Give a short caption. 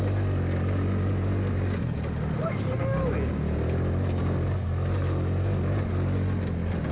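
Hammerhead GTS 150 go-kart's 150cc single-cylinder engine running as the kart is driven, its pitch and level rising and falling with the throttle.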